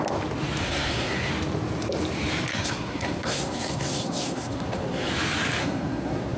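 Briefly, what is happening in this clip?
Small objects being handled: scattered knocks and clicks.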